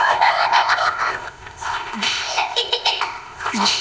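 People laughing heartily. A long stretch of laughter fills the first second and a half, then more laughter follows after a short pause.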